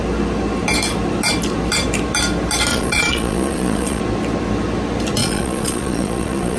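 Metal spoon clinking and scraping against a ceramic plate while scooping up food: a quick run of about ten light clinks, then a single one a little later.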